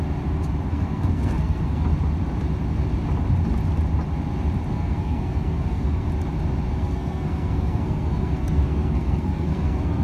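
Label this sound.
truck engine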